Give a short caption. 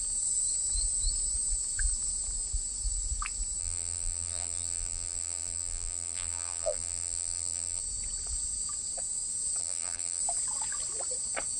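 A steady, high-pitched chorus of insects, faint and unchanging, with scattered soft low thumps and a few brief chirps and clicks over it.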